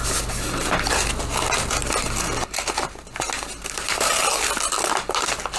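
Paper packaging being unwrapped by hand: irregular crinkling, rustling and tearing with scattered sharp crackles.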